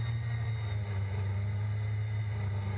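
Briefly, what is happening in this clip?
Off-road vehicle engine running hard at speed, its revs dropping and picking back up several times.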